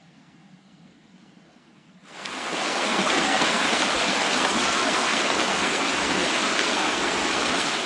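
Small mountain creek running over rocks, a steady rush of water that comes in suddenly about two seconds in and cuts off near the end.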